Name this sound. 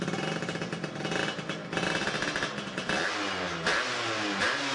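motorcycle engine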